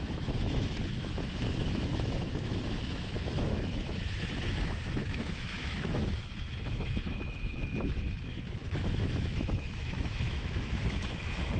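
Wind buffeting the action camera's microphone as a Cannondale Scalpel mountain bike rolls downhill over fallen leaves, its tyres rumbling and the bike rattling over the bumps, a steady noise throughout.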